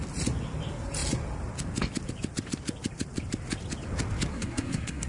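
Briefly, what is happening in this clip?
Large kitchen knife chopping spring onions and coriander on a thick round wooden chopping block. A few single knocks come first.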